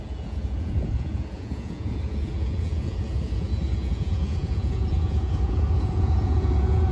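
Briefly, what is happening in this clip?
Freight train rolling past, the wheels rumbling and clattering over the rails.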